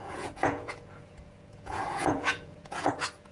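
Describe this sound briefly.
Large kitchen knife chopping squash into chunks on a plastic cutting board.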